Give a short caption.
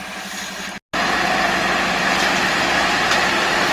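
MAN truck's diesel engine running steadily at low revs as the truck crawls forward.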